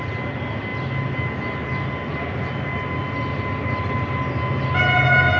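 Low steady rumble of a diesel train, then about five seconds in a train horn starts sounding one loud, steady note.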